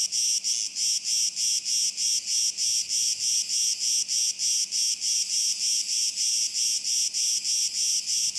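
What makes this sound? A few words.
cicada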